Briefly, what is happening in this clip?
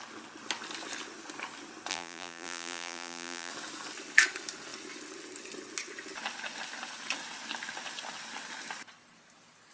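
Plastic food packaging rustling and crinkling, full of sharp clicks, as noodle and sauce packets are handled and torn open, loudest in two stretches.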